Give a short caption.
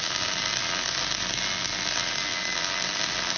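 MIG welding arc crackling and sizzling on steel.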